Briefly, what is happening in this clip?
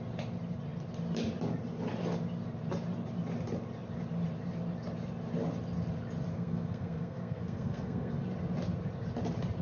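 A cardboard courier box being opened and handled by hand: scattered sharp knocks, taps and scrapes of cardboard and packing, a few louder than the rest, over a steady low hum.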